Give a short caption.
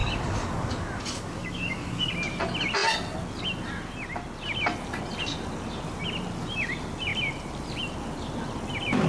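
Small birds chirping.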